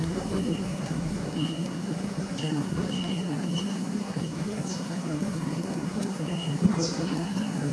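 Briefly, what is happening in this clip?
Birds calling in the riverside trees: short notes repeated at one pitch, with a few quick, sharp high chirps, over a low steady background hiss.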